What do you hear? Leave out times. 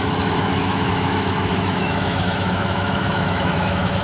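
Rice combine harvester's diesel engine running steadily while harvesting.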